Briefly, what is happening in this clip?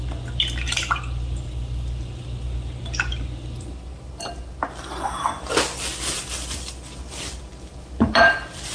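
Plastic cling wrap crinkling and rustling in the hands, with light clinks and knocks of a glass pie dish on a stone counter.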